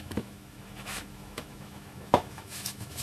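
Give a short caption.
Sheets of 12-by-12 patterned scrapbook paper being handled and turned over by hand.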